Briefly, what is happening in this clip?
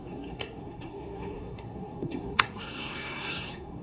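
Close-up eating sounds: wet chewing, lip smacks and small clicks as meat is gnawed off a piece of braised oxtail held in the fingers.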